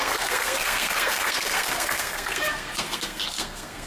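Studio audience laughter that fades through the first half, then a bar of soap scraped quickly several times across a metal hand grater.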